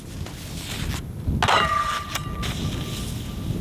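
A snowboard strikes a metal snowpark rail about halfway in with a sharp clank that rings on for over a second, over a low steady rumble.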